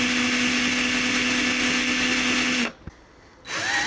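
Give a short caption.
Electric drill with a 13 mm bit boring through the sheet-metal front wing.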